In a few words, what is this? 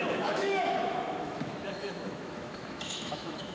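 futsal ball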